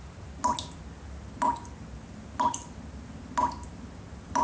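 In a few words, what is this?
dripping tap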